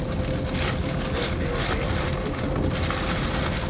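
Running noise inside a CRH1 electric multiple unit in motion: a steady rumble with a faint steady hum over it. A heavier low thump comes near the end.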